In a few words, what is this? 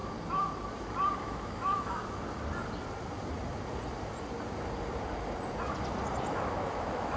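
crow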